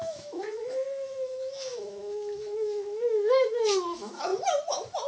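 Dog howling: one long howl that starts high, settles lower and wavers before breaking off about four seconds in, followed by a few short broken howls.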